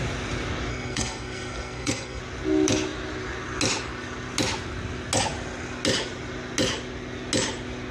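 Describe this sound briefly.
Hammer blows on steel at a freshly thermite-welded rail joint.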